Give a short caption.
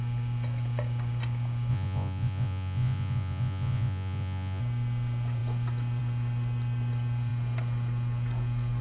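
Steady low hum throughout, with a few short sharp clicks and soft chewing of boiled baby octopus now and then.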